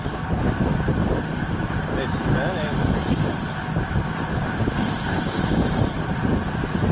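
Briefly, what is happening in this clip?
Steady loud wind rush buffeting a bike-mounted action camera's microphone as a road bike rides at about 24–25 mph.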